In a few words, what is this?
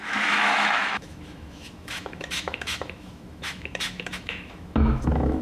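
pebbles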